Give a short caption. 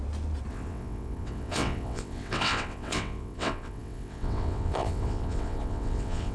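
Kydex sheet and a tape-wrapped knife being handled on a griddle and bench: a handful of sharp clicks and light knocks, a couple in quick clusters.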